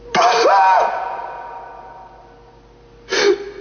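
A man's loud anguished cry with a rise and fall in pitch, lasting under a second and trailing off in a long echo. Near the end comes a short, sharp sobbing breath.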